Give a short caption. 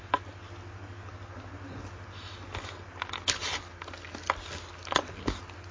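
Mukbang eating sounds.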